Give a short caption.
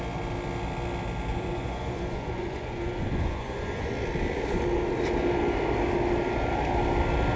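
Trane XE1000 central air conditioner condensing units running: a steady mechanical hum from the outdoor fans and compressors, with a few held tones.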